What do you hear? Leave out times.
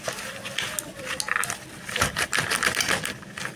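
Hands feeling and squeezing a fuzzy plush toy dog close to the microphone: irregular rustling with many sharp clicks.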